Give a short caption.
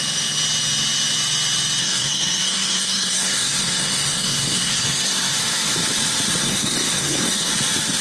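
Cordless drill running steadily, its bit boring into the keyway of a Cyberlock puck-lock cylinder and grinding against the hardened steel pins that stop it getting through.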